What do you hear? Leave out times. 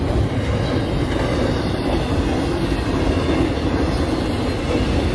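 Freight train cars rolling past close by: the steady rumble and clatter of an intermodal train's trailer flatcars and double-stack well cars, wheels clicking over the rail joints.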